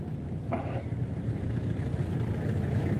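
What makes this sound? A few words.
car engine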